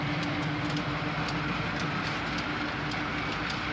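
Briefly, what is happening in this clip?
Conrail diesel locomotive passing a grade crossing, its engine rumbling.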